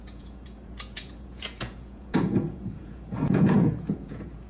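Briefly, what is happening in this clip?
Small metallic clicks and knocks of a brass pipe elbow being threaded on and tightened with a wrench on a copper water line.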